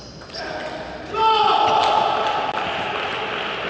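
Table tennis ball hits during a rally, then a loud shout with a falling pitch about one and a half seconds in, followed by a few seconds of clapping and cheering as the point ends.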